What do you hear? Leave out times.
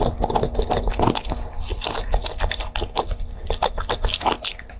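Close-miked chewing and biting of soft tiger-skin cake: a steady stream of small mouth clicks and smacks.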